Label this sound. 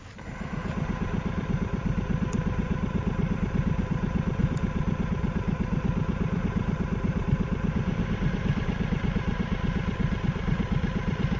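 engine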